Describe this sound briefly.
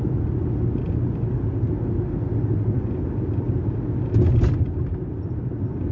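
Steady low road and engine noise inside a moving car's cabin.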